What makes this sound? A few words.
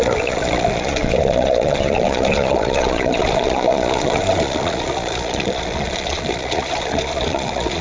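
scuba bubbles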